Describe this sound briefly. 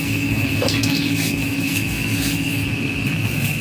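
A mop scrubbing faintly over a wet concrete floor, with a steady high-pitched tone and a low hum running underneath.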